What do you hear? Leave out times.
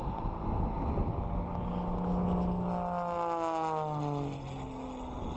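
Aerobatic propeller biplane flying past low with its engine droning.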